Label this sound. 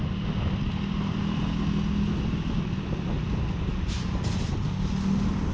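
scooter engine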